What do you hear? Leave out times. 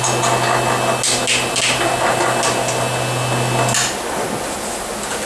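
Bipolar stepper motors of a home-built robotic arm moving the arm.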